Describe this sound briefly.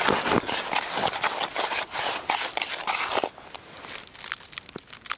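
A slotted metal ice skimmer scooping and stirring slush and water in an ice-fishing hole: wet sloshing with dense crackling.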